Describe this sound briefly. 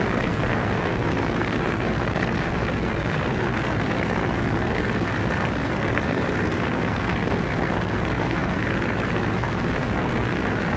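MWfly B25L 150 hp aircraft engine and propeller of a BushCaddy R80 running loud and steady in flight, heard from a camera mounted outside the fuselage, with a rush of airflow over the microphone.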